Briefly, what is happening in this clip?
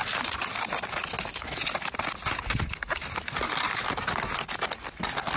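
Plastic blister pack and its cardboard backing being peeled and torn open by hand: a run of irregular crackles and sharp clicks.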